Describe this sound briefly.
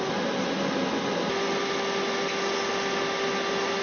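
TIG welder running while tack-welding segmented stainless steel exhaust pipe sections.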